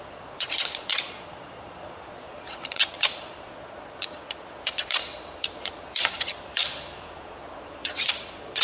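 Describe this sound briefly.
A pair of deer antlers rattled together, hunter's antler rattling that imitates two bucks sparring. It makes a long run of sharp, irregular clacks, often two or three close together.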